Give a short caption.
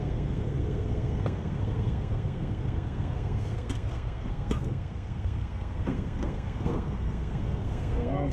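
Steady low rumble of idling diesel semi-truck engines.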